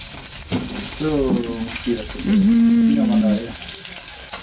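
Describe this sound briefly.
Fish frying in hot oil, a steady sizzle throughout.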